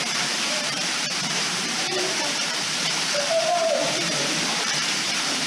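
Salmon Creek Falls, a tall, thin waterfall, pouring into its pool: a steady rushing, splashing hiss. A brief pitched sound rises over it a little past halfway.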